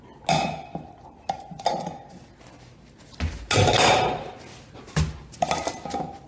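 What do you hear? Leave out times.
Small metal tins clinking and knocking on a foam mat as a German Shepherd noses and pushes them while searching for the scented one. There are several separate knocks, some with a short metallic ring.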